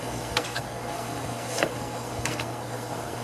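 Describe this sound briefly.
Glossy photo prints and card being handled and flipped through by hand.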